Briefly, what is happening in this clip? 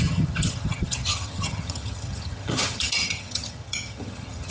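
Metal spoons and forks clinking and scraping against ceramic plates of instant noodles in quick scattered clicks.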